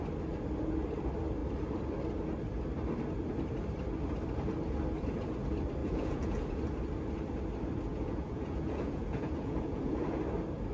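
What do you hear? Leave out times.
Running noise inside a KRL electric commuter train moving at speed: a steady rumble of the wheels on the track, with a low steady hum running under it.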